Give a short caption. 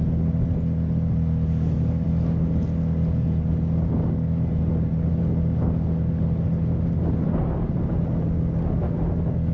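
Engine of a motorised wooden pirogue running at a steady, unchanging pitch as the boat crosses the river.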